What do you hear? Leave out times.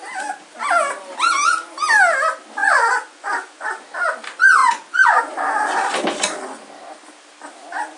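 A litter of 14-day-old German shorthaired pointer puppies whimpering and squeaking: a steady stream of short, high cries that rise and fall in pitch.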